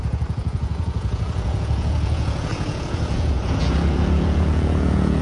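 Motor scooter riding along a road, its engine running with a rumble of wind over the microphone; from about halfway a steady engine hum comes through more strongly.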